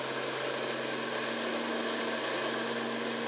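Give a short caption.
Farm stock tractor engine running steadily under load while pulling a weight-transfer sled at a slow, even pace.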